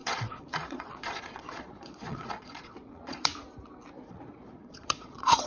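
Close-up chewing of crispy puffed pork rinds: irregular crisp crunches, with a sharper crunch about three seconds in and a few more near the end.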